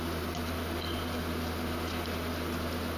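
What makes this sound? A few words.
machine hum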